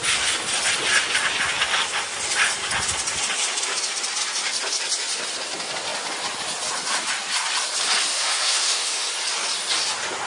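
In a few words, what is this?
air hose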